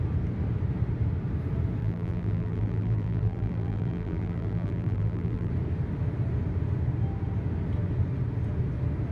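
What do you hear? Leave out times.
Steady cabin noise of a Boeing 787-8 airliner in flight on approach, heard from a window seat: an even, deep rumble of engines and airflow with no changes.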